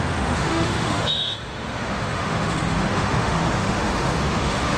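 Steady road traffic noise, with a brief high-pitched vehicle horn toot about one and a half seconds in.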